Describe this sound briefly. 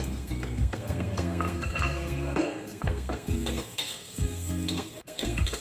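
Chopped garlic and red onion sizzling in a hot wok while a metal spatula scrapes and taps against the pan as they are stirred.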